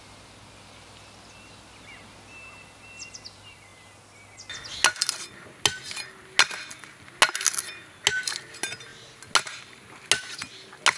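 A hatchet chopping down the edge of an upright log to split off kindling: about nine sharp strikes of steel into wood, roughly one every three-quarters of a second, starting about five seconds in.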